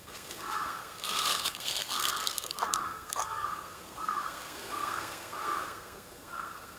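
A crow cawing faintly and repeatedly, about ten caws in a steady series. Midway there is a brief papery rustle and a couple of light clicks as the earthenware dobin teapot's lid is lifted off.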